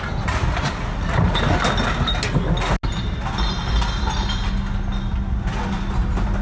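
Empty drink bottles and cans clinking and clattering as they are sorted and counted at a bottle-return counter. About two and a half seconds in, the sound cuts abruptly to a steady low hum with scattered faint clinks.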